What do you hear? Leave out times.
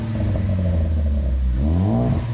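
Ford Focus ST 2.0 L turbocharged four-cylinder breathing through a new MBRP cat-back exhaust with dual tips, revved in repeated quick blips.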